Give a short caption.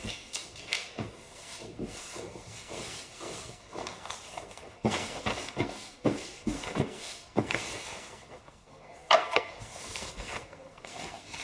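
Sheet of wrapping paper crinkling and rustling as it is folded and pressed around a large cardboard carton.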